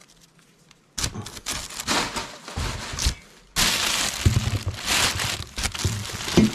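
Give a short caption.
Plastic bags and packaging crinkling and rustling with knocks as hands rummage through discarded produce in a dumpster.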